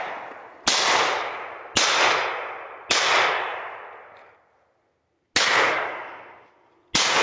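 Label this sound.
pistol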